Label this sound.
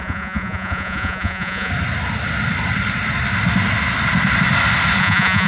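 train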